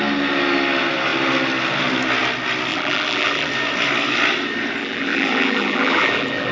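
Avro Shackleton's four Rolls-Royce Griffon piston engines, driving contra-rotating propellers, droning steadily as the aircraft flies past.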